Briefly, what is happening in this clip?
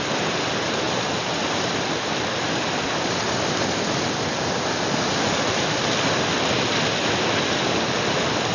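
Water gushing from a sheared fire hydrant, a steady rushing spray with water splashing onto the flooded pavement.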